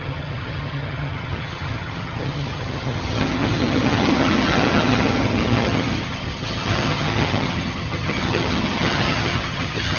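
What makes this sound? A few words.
freight train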